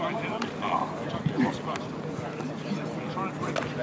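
Voices of rugby players calling across a training pitch, with two sharp knocks: one about half a second in and one near the end.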